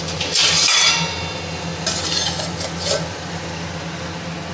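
A steel lid being set down on a steel pot: a ringing metallic clatter about half a second in, then lighter clinks twice more, over a steady low hum.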